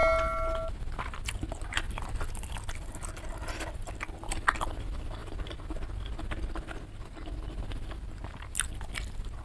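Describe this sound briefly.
Close-up eating sounds over a bowl of meatball soup: chewing, slurping broth off a metal spoon, and the spoon and fork clicking against the ceramic bowl.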